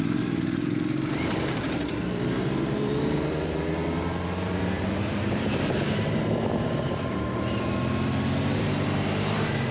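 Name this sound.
motorcycle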